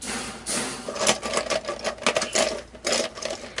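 Black metal wire grid panels and their connectors rattling and clicking as they are handled, a fast irregular run of clicks lasting about three and a half seconds.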